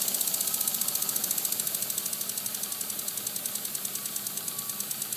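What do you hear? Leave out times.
Small model oscillating engine running fast on compressed air: a rapid, even chuffing of exhaust over a steady hiss.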